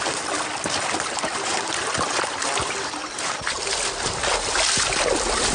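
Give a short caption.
Boots wading and splashing through a shallow rocky stream, with irregular splashes and knocks of footsteps over the stream's running water.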